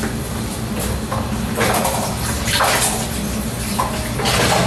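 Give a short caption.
Corn tortillas cooking on a hot dry comal over a gas burner, giving a steady hiss with scattered small crackles and a few louder hisses of escaping steam as they start to puff.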